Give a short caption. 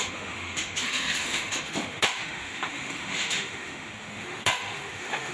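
Hammer blows on metal while a bush is knocked into a Mahindra 575 DI tractor's front axle: a few separate strikes.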